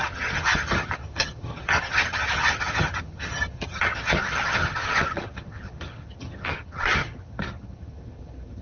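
Chef's knife slicing a peeled potato into thin fry sticks on a cutting board: a rapid run of cuts and knife clicks against the board for about six seconds. The cutting then gets quieter, with one louder knock near the end.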